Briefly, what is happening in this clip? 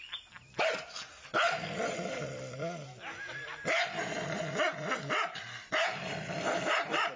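A dog growls low.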